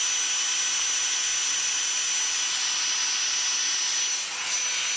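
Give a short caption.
Homemade CNC router's spindle running at speed with a steady high whine as its bit mills pockets into a white sheet, the cutting adding a rough hiss.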